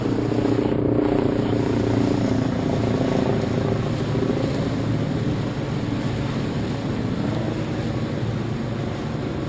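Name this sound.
boat engine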